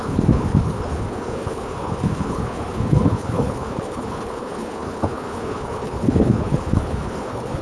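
Carniolan honeybees buzzing in a steady hum around an open hive during a honey harvest, with a few louder low bumps about two and a half and six seconds in.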